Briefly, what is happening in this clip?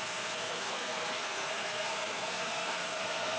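Lens spin coater running during the coating step.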